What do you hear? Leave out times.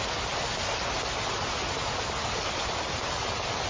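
Steady rain falling, a constant even hiss of many drops with no let-up.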